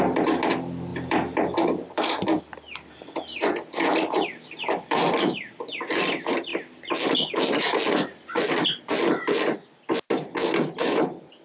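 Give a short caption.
Ratchet with a T15 Torx bit clicking in quick, irregular runs with short pauses as it backs out the screws holding a pickup's taillight housing.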